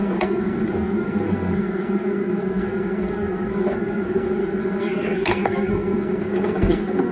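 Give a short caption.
A steady low hum with a fainter one above it, overlaid by rustling and a few knocks.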